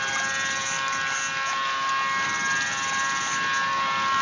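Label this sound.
waves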